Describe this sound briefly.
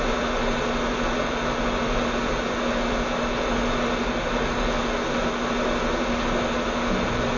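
Hot air rework station blowing steadily: a constant rush of air with a steady hum underneath, as a capacitor is reflowed back onto a laptop motherboard.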